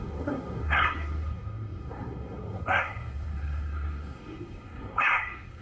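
Pomeranian puppy barking, three small, high barks about two seconds apart: a young puppy that has only just started to bark.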